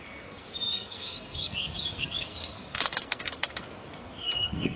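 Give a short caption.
Small songbirds chirping and twittering over outdoor city ambience.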